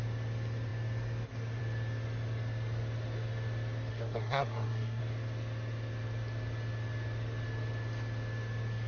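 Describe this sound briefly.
JCB Fastrac 3230 tractor's diesel engine running at a steady working speed, heard from inside the cab as it drives a rotary tiller through the soil: an even low drone with a faint steady high whine.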